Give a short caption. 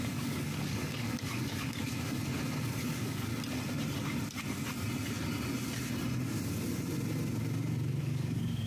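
Metal spatula scraping and clanking against a large wok as fried instant noodles are stir-fried, over a steady low rumble.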